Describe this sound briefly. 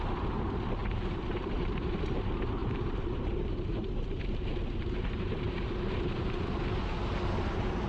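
Steady wind noise on an action camera's microphone while cycling, mixed with bicycle tyres rolling and crunching over a dirt-and-gravel path.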